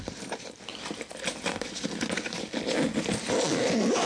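Nylon backpack being handled: fabric rustling and crinkling with small scattered clicks from its zipper pulls and buckles, a little louder near the end.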